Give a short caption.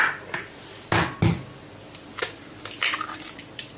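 Chicken eggs being cracked into a glass bowl: small crackles of eggshell being broken and pulled apart.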